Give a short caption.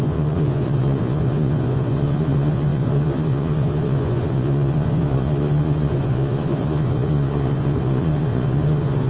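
Cabin sound of an ATR 42-600 turboprop in the climb just after takeoff: the propellers and engines give a steady, loud low drone that does not change.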